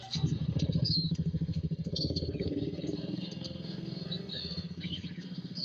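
A motorcycle engine running close by: a low, pulsing sound that starts abruptly about half a second in and holds steady, loudest in the first couple of seconds. Short high bird chirps sound over it.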